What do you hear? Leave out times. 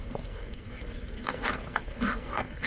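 Metal kitchenware clatter.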